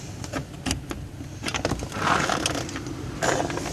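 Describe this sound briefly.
A run of sharp clicks and rattles.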